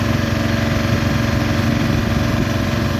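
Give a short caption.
A boat engine running steadily at an even, unchanging pitch.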